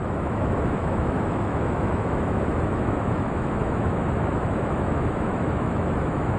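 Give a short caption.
Waterfall pouring over rock into a pool: a steady rushing of falling water.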